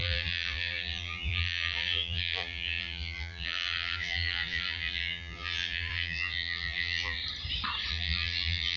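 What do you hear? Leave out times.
Songbirds chirping and singing in short repeated phrases, some with quick trills, over a low rumble.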